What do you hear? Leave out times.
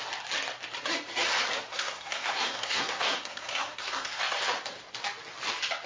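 Inflated latex modelling balloon being twisted and handled: continuous rubbing and crackling of the latex under the fingers as petal twists are made.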